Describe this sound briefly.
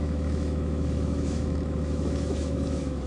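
Car engine and road noise heard from inside the cabin while driving.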